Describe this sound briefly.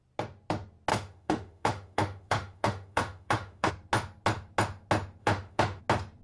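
A rubber mallet knocking a chrome exhaust silencer can onto the downpipe of a Triumph America motorcycle. First come scattered knocks and clunks.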